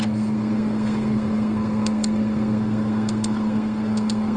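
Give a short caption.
Computer mouse button clicked a few times, mostly in quick press-and-release pairs, over a steady low hum from a machine in the room.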